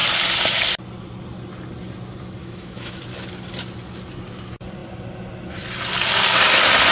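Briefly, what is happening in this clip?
Fries deep-frying in a skillet of hot oil, a loud steady sizzle.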